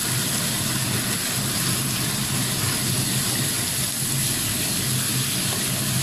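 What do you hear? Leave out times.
Water spinach frying in oil in a frying pan as it is stirred with a wooden spatula, giving a steady sizzle over a steady low hum.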